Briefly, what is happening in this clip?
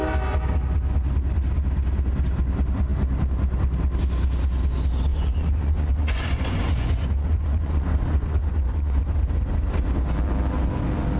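Three Norfolk Southern GE C44-9W diesel locomotives passing close.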